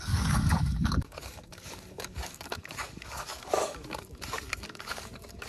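Hands working salt and spice powder into a bowl of raw cleaned river prawns, giving irregular small wet clicks and ticks. A low rumble on the microphone fills about the first second.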